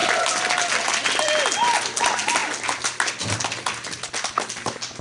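Comedy-club audience applauding a comic onto the stage; the dense clapping thins out and fades toward the end, with a low thump about three and a half seconds in.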